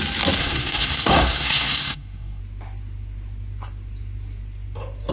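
Plant-based meatballs sizzling in oil in a frying pan, a dense crackling sizzle that cuts off abruptly about one and a half seconds in. After that a faint low hum with a few light ticks and one sharper click near the end.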